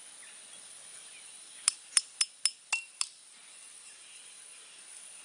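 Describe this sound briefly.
Pour-over coffee gear being handled.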